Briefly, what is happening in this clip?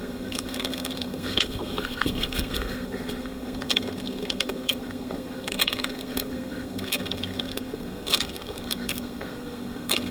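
Sporadic small clicks, taps and scrapes of a screwdriver and plastic and metal parts being handled while screws and components go back into an open laptop's underside.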